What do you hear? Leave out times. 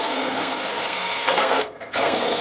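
A 12-volt electric drill boring out pilot holes in the sheet-metal wall of a cabinet.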